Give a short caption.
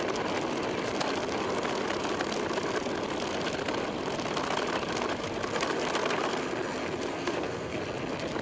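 Helmet-camera mountain-bike ride on a rough gravel trail: continuous tyre crunch, bike rattle and wind noise with many small knocks.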